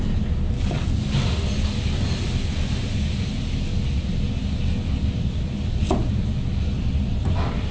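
A kitchen knife cutting through cabbage onto a cutting board, a few separate knocks of the blade, over a steady low rumble.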